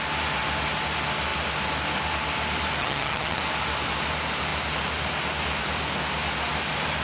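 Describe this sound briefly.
Steady, loud rushing hiss of high-volume fire-monitor water streams, with a low steady hum underneath.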